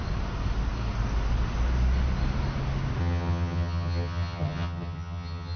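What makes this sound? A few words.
birds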